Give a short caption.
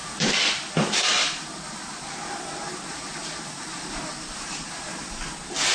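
Mostly quiet room tone broken by a few brief, hissy handling noises.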